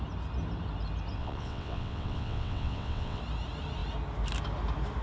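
Class 350 Desiro electric multiple unit running in toward the platform to stop, a low rumble that slowly grows louder as it nears. A sharp click about four and a half seconds in.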